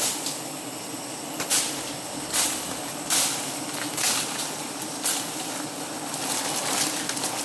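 Steady low buzzing of a swarm of wild honeybees around their open comb, broken by several sharp snaps, about one a second, in the first five seconds.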